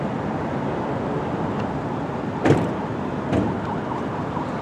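Steady street and traffic noise, with a sharp knock about two and a half seconds in and a softer one about a second later.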